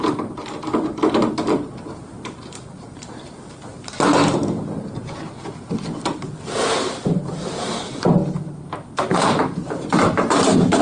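Handling noises from pulling a rubber window run channel and a pane of glass out of a bare car door frame: rubbing and scraping of rubber and glass against the metal, with a sharp knock about four and a half seconds in and a busier run of rubbing and knocks over the last few seconds.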